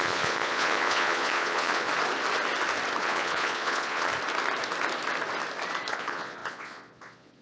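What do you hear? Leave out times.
A large audience applauding.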